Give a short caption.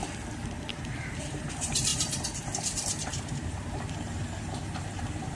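Mustard seeds tipped into hot oil in a steel kadai.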